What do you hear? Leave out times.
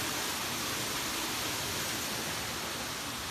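Small waterfall and rocky stream rushing over boulders.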